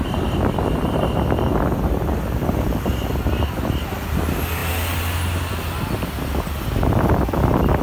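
Busy city-street traffic: cars and a bus driving past with a steady low engine rumble, swelling louder near the end as a large vehicle passes close.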